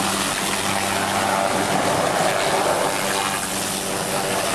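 Hughes 500D helicopter's Allison turboshaft engine and five-blade main rotor running at flight power close by as it lifts off and hovers: a steady, loud rush of turbine and rotor noise with a low hum underneath.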